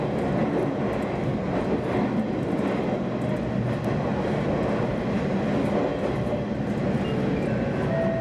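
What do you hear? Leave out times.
KiHa 40 diesel railcar running along the line, heard from on board: a steady low engine drone mixed with the noise of wheels on rail.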